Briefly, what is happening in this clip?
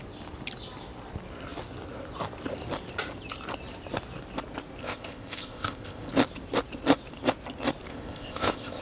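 Close-up chewing of a lettuce-wrapped bite of spicy papaya salad: wet, crunchy mouth sounds made of sharp, irregular clicks.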